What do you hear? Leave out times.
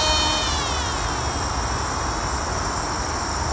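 Steady high chirring of crickets.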